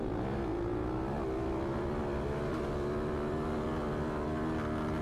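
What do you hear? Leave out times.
Pit bike single-cylinder four-stroke engines at full throttle, two bikes racing side by side.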